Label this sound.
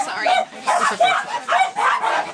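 dog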